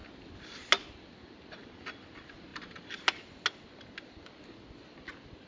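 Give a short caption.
A few sharp, separate clicks and taps.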